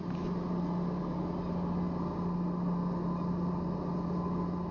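Boat engine running steadily under way at speed, a loud even drone at one constant pitch, over the rushing churn of the wake.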